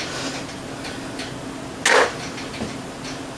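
A short faint rustle near the start, then one sharp click about one and a half seconds in, a small hard object being handled or set down.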